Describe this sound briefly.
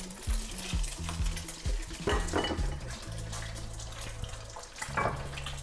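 Two eggs frying in very hot oil in a wok: a steady hissing sizzle that builds as they hit the oil, with a few sharp pops and spits.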